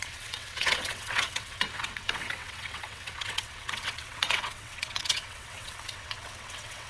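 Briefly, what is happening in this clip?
Raw shrimp and mussels being stirred with a wooden spatula in an enamelled pot, over a steady sizzle of garlic butter.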